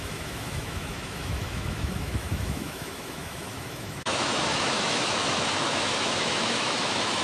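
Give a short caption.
Heavy rain and strong wind of a storm.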